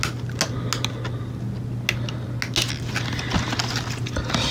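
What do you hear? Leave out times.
Scattered sharp clicks and snips from small red-handled nippers cutting the plastic ties and staples that hold a doll in its packaging, with short bursts of crinkling from the plastic tray.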